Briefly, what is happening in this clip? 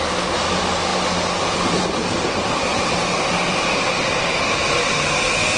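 Electric commuter train moving along the station platform, with a steady rumble of wheels on rails.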